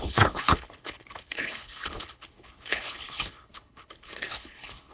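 Paper pages of a Blu-ray mediabook's bound booklet being turned and handled: a run of irregular paper rustles and flicks.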